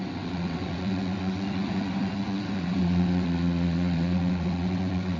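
Kubota DC70 Plus combine harvester's diesel engine running with a steady drone as the tracked machine harvests its way through soft, boggy rice-field mud.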